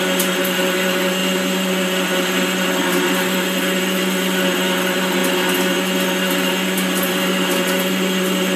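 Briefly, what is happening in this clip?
Metal lathe starting up and running with a steady gear hum.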